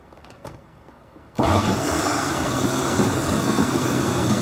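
Countertop blender with a jar full of tomatoes, peppers, onions and mushrooms: a couple of faint clicks, then the motor switches on abruptly about one and a half seconds in and runs loud and steady, puréeing the tomato sauce.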